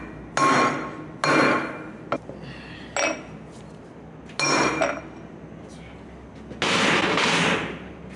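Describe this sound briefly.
Hammer blows on a steel driver tube, seating the clutch assembly in a Twin Disc MG509 marine gearbox.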